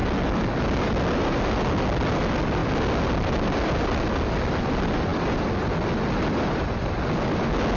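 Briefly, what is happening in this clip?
Motorcycle riding at road speed: a steady, loud rush of wind on a helmet-mounted camera's microphone, with the engine running underneath.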